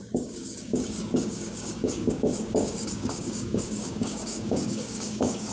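Marker writing on a whiteboard: a string of short, irregular strokes as words are written out.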